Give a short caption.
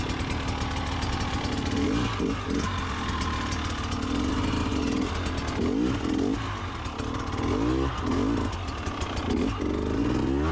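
Single-cylinder two-stroke engine of a 2024 Husqvarna TE300 TBI dirt bike being ridden on trail, its pitch rising and falling repeatedly as the throttle is worked.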